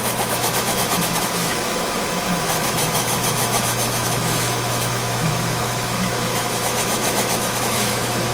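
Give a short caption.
Graphite pencil shading on drawing paper: faint, quick, repeated scratching strokes over a steady low hum.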